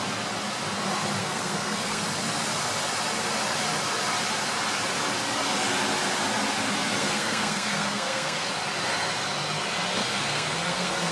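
Steady hiss of light rain falling. A faint low hum runs underneath and rises and falls near the end.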